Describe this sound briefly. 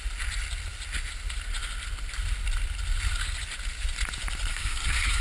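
Wind rumbling against the microphone of a downhill skier's action camera, with the steady hiss and intermittent scrapes of skis carving over packed snow.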